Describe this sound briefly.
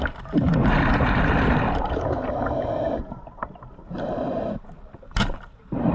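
Scuba diver breathing through a regulator underwater.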